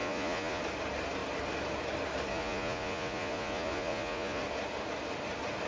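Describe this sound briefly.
Vertical milling machine with an end mill side-milling the edge of a metal bar: a loud, steady cutting noise with a whine that starts suddenly just after the opening.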